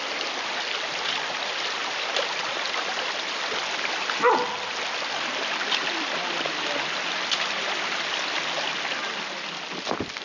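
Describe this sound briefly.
Steady rain falling.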